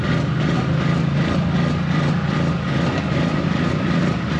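Off-road vehicle engine running steadily close by, at an even speed without revving.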